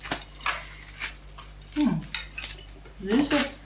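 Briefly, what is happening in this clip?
Knife and fork clinking and scraping against plates during a meal, in scattered short strokes.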